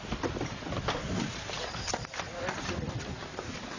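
Indistinct voices mixed with repeated knocks and rustling handling noise from a camera carried on the move.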